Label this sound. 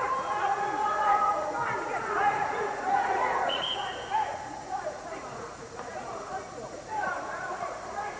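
crowd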